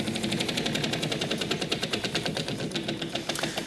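Game-show prize wheel spinning, its pointer flapper clicking rapidly and evenly against the pegs on the wheel's rim.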